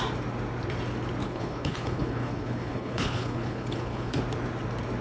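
Eating sounds: a few sharp clicks and smacks while chewing noodles and chicken, the loudest a little past three seconds in, over a steady low hum.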